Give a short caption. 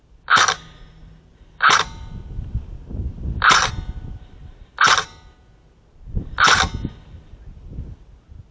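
Airsoft rifle firing single shots.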